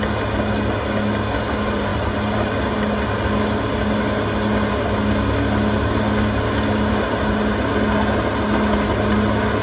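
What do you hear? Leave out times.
Caterpillar D6R XL bulldozer's diesel engine working as the dozer pushes a load of earth with its blade, a loud steady drone.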